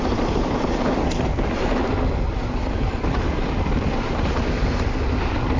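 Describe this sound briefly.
Santa Cruz Bronson C mountain bike riding down a dirt trail: steady tyre and bike noise with wind on the microphone.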